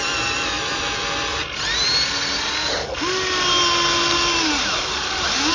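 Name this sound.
RC excavator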